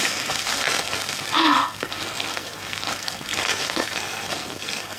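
Bubble wrap rustling and crinkling as hands rummage in a packed box and pull apart the wrapping around an item, with a few sharper crackles.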